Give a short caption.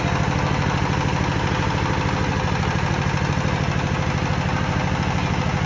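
A single-cylinder diesel engine running steadily under load, driving a floating fish feed extruder that is turning out pellets.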